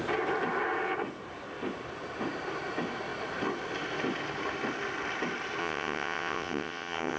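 A model steam locomotive chuffing at an even pace, about two beats a second, over a steady hiss.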